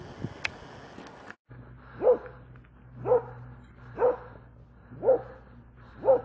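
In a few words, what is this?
dog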